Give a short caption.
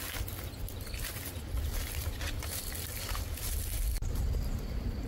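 Outdoor rural ambience.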